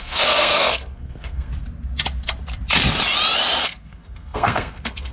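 A small electric power tool on an 8 mm socket runs in two short bursts with a wavering whine, undoing the screws of the cover over the water pump. Light clicks and knocks of tool and metal come between the bursts.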